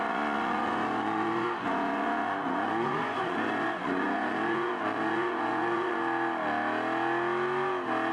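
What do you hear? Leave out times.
Muscle car V8 engines at full throttle.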